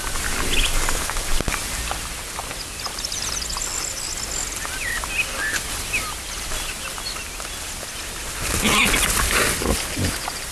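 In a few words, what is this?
wild boar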